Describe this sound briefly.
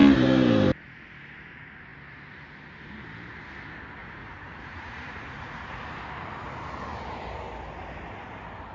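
A dirt bike engine heard from a distance, revving up and down through the gears.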